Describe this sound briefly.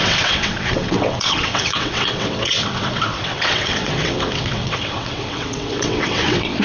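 Close-up eating sounds: biting into and chewing a kebab wrap, with wet mouth clicks and short crunches.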